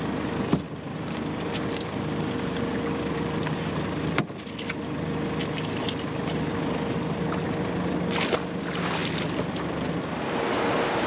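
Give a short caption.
Steady rush of turbulent water in a dam's tailwater, with a constant hum underneath.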